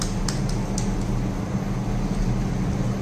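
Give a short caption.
Steady low hum of room noise, with a few faint soft clicks and squishes from hands pressing and rolling a moist sabudana and potato mixture into a patty.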